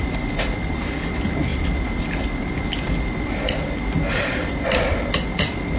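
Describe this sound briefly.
Eating sounds: chopsticks clicking against the dish and bowl while picking at spicy braised fish, and chewing of the fish, with many short sharp clicks and a few louder clusters of mouth noise.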